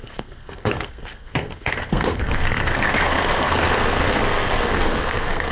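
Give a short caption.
Wheels of rolling hard-shell equipment cases rumbling steadily across a floor.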